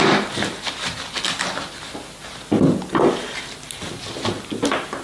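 Florist's scissors snipping flower stems and foliage being handled, heard as a handful of short, sharp snips and rustles; the loudest come near the start and about three seconds in.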